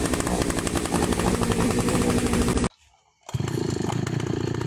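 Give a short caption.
Oshima 2PS earth auger's two-stroke petrol engine running at high revs while the auger bores into soil, its pitch dipping and rising as the load changes.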